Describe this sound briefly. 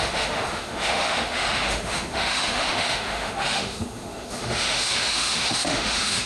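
Cloth rubbing and wiping over a leather sofa in uneven strokes.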